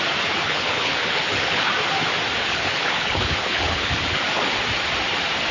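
Steady, even rush of the Sedudo waterfall, a tall, thin falling column of water about 105 m high, plunging into its pool. A few short low rumbles break in about halfway through and again near the end.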